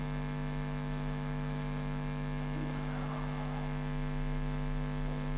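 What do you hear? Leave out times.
Steady electrical mains hum, a low even buzz with several fixed tones.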